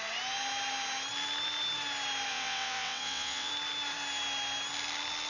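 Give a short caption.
Cordless drill boring a small hole into a turned wooden container.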